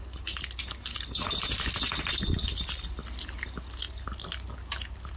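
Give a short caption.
Small dog chewing and gnawing on raw chicken held in a hand: wet biting and crunching in irregular little clicks.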